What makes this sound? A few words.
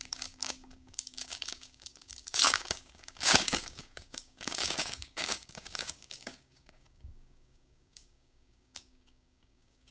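foil wrapper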